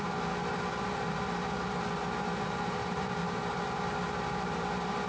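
A steady mechanical hum with hiss and several constant tones, unchanging throughout.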